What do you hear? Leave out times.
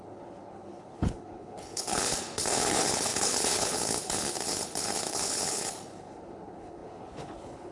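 Electric arc welding: a single tack weld of a steel leg onto a steel angle-iron frame.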